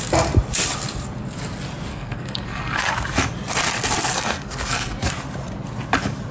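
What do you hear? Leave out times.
A cardboard model-kit box and its clear plastic bag being handled and set on a cutting mat: plastic crinkling, scraping and a few sharp knocks.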